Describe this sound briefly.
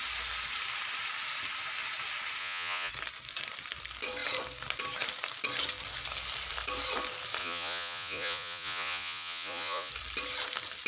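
Small prawns frying in hot oil in a metal kadai.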